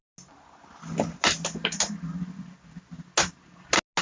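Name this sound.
paper handling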